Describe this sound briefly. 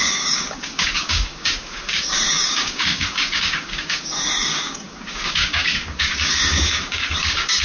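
Irregular scrabbling, rustling and clicking from a small dog squirming in a person's arms during a seizure-like episode, with a few soft handling thumps.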